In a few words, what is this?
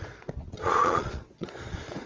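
breathing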